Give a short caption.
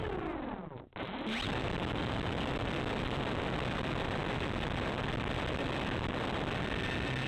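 RC model airplane's motor and propeller heard from a camera mounted on the plane: a few clicks.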